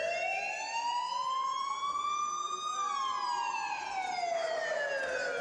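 A wailing siren, its pitch rising slowly for about three seconds, falling for about three, and starting to rise again near the end.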